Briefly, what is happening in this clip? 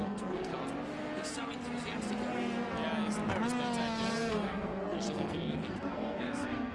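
Several Super 1600 rallycross cars racing, their engines rising and falling in pitch with gear changes and corners. Sharp clicks run over the top, and there is some tyre noise.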